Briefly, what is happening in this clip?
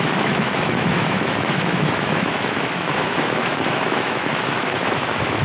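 Heavy rain pouring steadily onto bamboo and banana leaves and the leaf-covered ground, an even, unbroken hiss.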